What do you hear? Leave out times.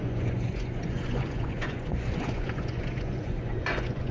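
Boat engine running steadily, with water washing against the hull and wind on the microphone.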